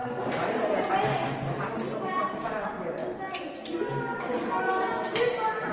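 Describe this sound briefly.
Several children talking over one another, with scattered clicks and knocks of plastic and objects being handled on the tables.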